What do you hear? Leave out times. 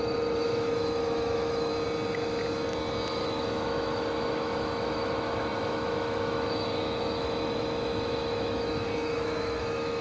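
Electric motor-driven pumps of a biogas plant running steadily: a continuous machine drone with a constant mid-pitched whine over it.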